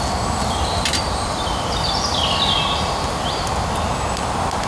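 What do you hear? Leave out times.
Small wood fire crackling in a portable fire pit, with scattered sharp pops over a steady quiet hiss of woodland air.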